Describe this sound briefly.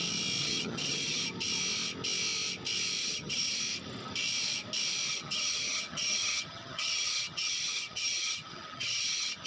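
Small motor-driven grinder with a thin abrasive disc cutting the teeth of a handsaw, one tooth at a time.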